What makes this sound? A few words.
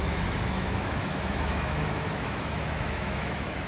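bus engine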